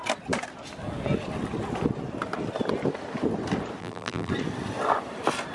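Skateboards rolling on a concrete skatepark, with scattered clacks and knocks from boards and trucks, over the chatter of onlookers.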